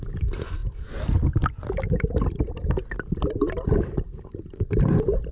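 Sea water sloshing and gurgling around a camera at the surface and underwater, with many short, sharp clicks and a low rumble.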